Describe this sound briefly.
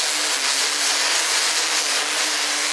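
A competition pulling tractor's engine running flat out, loud and steady, as it hauls the weight-transfer sled down the track.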